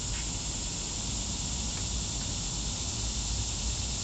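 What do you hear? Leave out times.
Steady, high-pitched drone of insects in the trees, unchanging throughout, over a low rumble.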